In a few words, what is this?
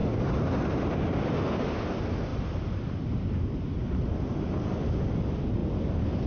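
surf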